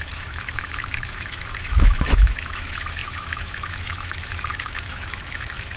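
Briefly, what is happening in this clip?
Female northern cardinal bathing in a shallow stone bird bath, splashing the water in several short bouts.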